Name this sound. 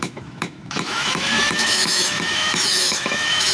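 hammer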